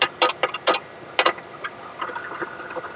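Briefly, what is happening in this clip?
Old plastic pipe exhaust fan being worked loose and pulled off the wall by hand, with a screwdriver to help: irregular clicks and knocks of the plastic housing and grille, with some scraping as it shifts in its mounting.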